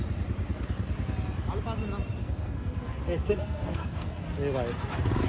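Royal Enfield Himalayan's single-cylinder engine running at idle with a fast, steady low pulse, getting louder for a moment near the end.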